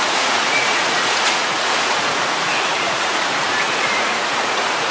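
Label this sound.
rushing water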